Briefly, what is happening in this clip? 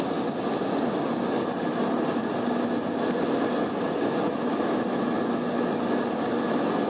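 Cabin noise of an Embraer 145 on approach: its rear-mounted Rolls-Royce AE3007 turbofans running steadily, with a low hum and a fainter high tone over the rush.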